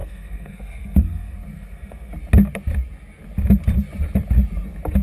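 Choppy river water slapping against the hull of a moored vessel, heard muffled as irregular low thumps and knocks, the sharpest about a second in and again around two and a half seconds in.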